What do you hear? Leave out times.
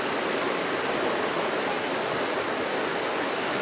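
Rocky river rapids.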